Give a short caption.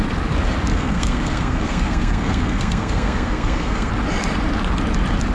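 Wind rumbling on an action camera's microphone while a mountain bike is ridden, with scattered small clicks and rattles.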